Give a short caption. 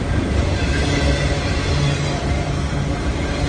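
Freight train cars rolling past close by: a loud, steady rumble and rattle of steel wheels on the rails, with clickety-clack over the rail joints.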